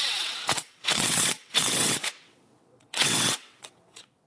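DeWalt 20-volt Atomic 1/4-inch cordless impact driver hammering in repeated short bursts of about half a second, screwing a replacement fitting into the end of a rubber air compressor hose.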